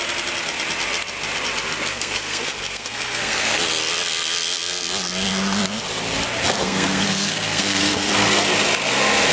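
Suzuki Jimny's engine working under load as the 4x4 crawls through deep muddy ruts. The revs rise and fall in repeated surges, louder from about five and a half seconds in.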